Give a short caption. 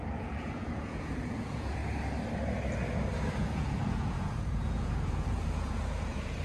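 Distant motor vehicle passing.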